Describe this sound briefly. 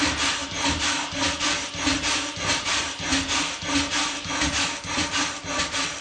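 A 2 inch scale Fowler traction engine running steadily, its motion and exhaust making a rapid, even chuffing beat.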